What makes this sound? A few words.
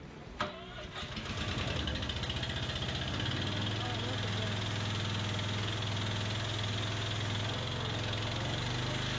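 pressure washer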